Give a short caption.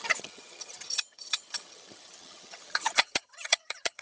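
Slide hammer bearing puller working a Suzuki DR650 rear wheel bearing: sharp metal clacks of the hammer weight hitting its stop. They come in loud clusters.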